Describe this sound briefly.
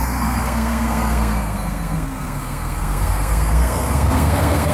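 Diesel engine of a front wheel loader working as it pushes snow into a pile.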